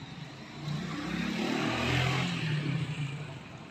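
A motor vehicle passing by: its engine and road noise grow louder from about a second in, peak around the middle, then fade away.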